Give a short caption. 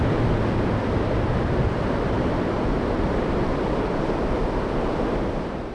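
Ocean surf.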